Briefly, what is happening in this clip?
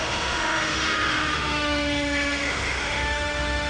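Small electric RC plane's HK-AP05 brushless motor and GWS 5030 two-blade propeller buzzing steadily in flight, the pitch slowly falling.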